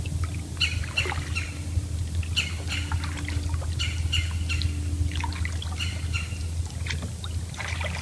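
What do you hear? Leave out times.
Several birds calling, many short chirps and calls overlapping, over a steady low hum.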